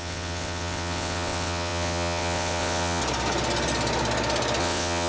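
Heavy road-construction machinery, diesel engine running under load with a fast, steady pulsing and a constant low hum.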